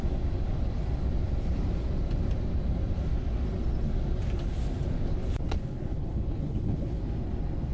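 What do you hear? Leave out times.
Steady low rumble of a large car ferry under way, heard from inside the ship.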